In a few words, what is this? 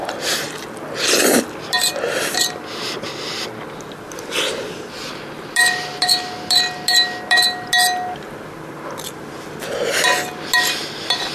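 dishes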